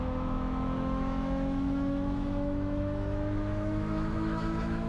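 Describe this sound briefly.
Nissan 350Z's V6 engine accelerating, heard from inside the cabin.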